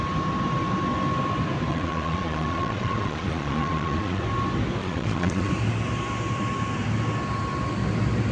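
Pneumatic spray gun hissing steadily as it sprays lacquer, with a thin steady whistle running through the noise.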